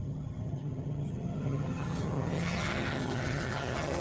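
High-powered roll-racing cars at full throttle, the engine note rising in pitch and growing louder as they accelerate, with a couple of gear changes near the end.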